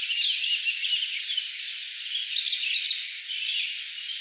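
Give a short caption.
Forest ambience: a steady high insect drone with scattered chirping calls.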